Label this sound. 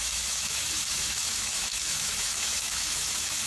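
frying food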